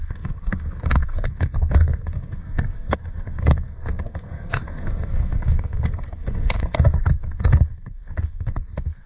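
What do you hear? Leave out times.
Mountain bike riding down a dirt trail, heard from a helmet-mounted camera: a steady low wind rumble on the microphone, with frequent sharp clicks and knocks as the bike rattles over bumps.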